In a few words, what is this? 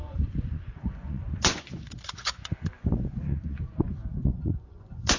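rifle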